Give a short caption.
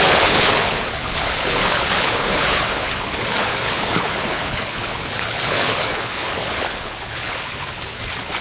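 Harbour water lapping and splashing, with wind rushing over the microphone.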